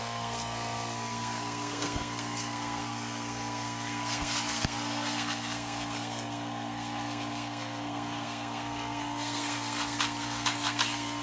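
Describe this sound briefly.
Electric pump of a backpack sprayer converted from a hand-pump model, running with a steady hum while the lance sprays liquid in a fine hiss. A few light knocks are heard.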